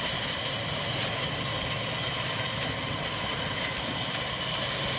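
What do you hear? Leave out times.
Belt-driven band saw, powered by a Ruston Hornsby diesel engine, running steadily and cutting log sections. A constant mechanical drone with a steady high whine.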